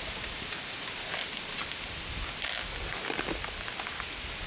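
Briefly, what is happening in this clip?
Steady rain falling.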